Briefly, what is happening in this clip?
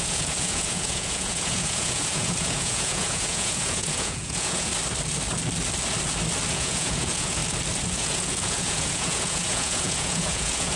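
Heavy rain pelting a moving car's windshield and roof, heard from inside the cabin, steady throughout, mixed with wet tyre and road noise.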